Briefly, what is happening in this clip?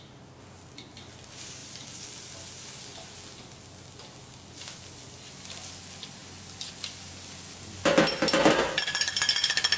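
Vegetables sizzling on a steel teppanyaki griddle.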